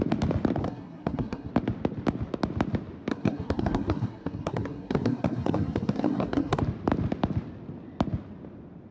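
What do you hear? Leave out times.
Fireworks display.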